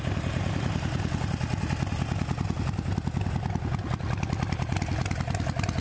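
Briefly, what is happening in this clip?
Motorcycle engine idling steadily with an even, rapid pulse.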